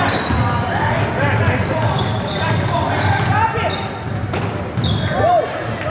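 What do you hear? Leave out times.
Basketball bouncing on a hardwood gym floor during play, with indistinct shouts from players and onlookers, echoing in a large gymnasium.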